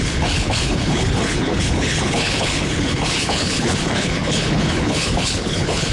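Freight train of bogie hopper wagons passing close by, with a steady rumble and a quick, uneven run of wheel clicks as the bogies cross rail joints and pointwork.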